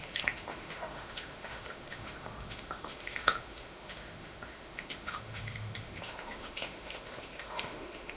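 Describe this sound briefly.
Maltese dog chewing a treat: scattered soft crunching and clicking of teeth.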